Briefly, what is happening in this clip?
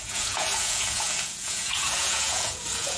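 Water poured from a steel cup into a hot stainless-steel pan still greasy from roasting rava in ghee and oil, splashing and sizzling. It swells in surges as each cupful goes in.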